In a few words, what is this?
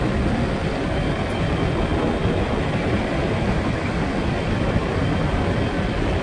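ultralight aircraft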